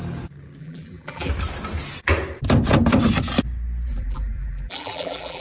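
A quick run of sharp knocks and clunks from a red-handled brass ball valve on a copper water line being handled and turned, followed by a low steady hum for about a second.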